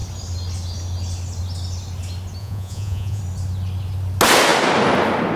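A single high-velocity 5.56 NATO rifle shot from a 22-inch barrel, firing a tungsten-core armor-piercing round, about four seconds in: a sharp crack followed by a long echoing decay.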